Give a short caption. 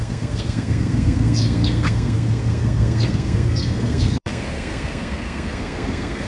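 City street traffic.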